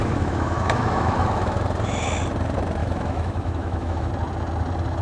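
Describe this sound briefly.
ATV engine idling steadily, with a few brief swells of louder engine noise from other quads working in the mud ahead.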